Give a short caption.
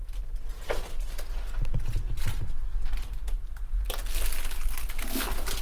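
Scattered clicks and crinkling rustles over a steady low rumble.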